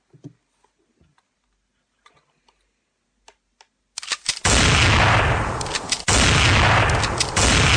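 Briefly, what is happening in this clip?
Clicks and knocks of a plastic Nerf Stryfe blaster being handled and its magazine snapped in.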